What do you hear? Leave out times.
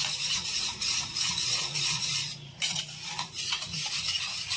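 Wire whisk beating a raw-egg and spice batter in a steel bowl.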